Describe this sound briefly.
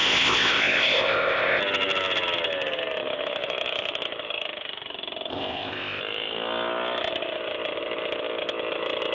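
Small two-stroke motorbike engine revving hard as it rides past close by, its pitch climbing and dropping with the throttle.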